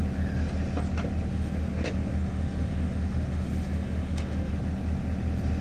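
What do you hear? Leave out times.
An engine idling steadily, with a few sharp metal clinks of a long wrench on the wheel nuts.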